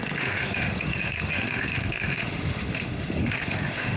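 Wind rushing over a phone microphone on a moving motorcycle, mixed with road and traffic noise.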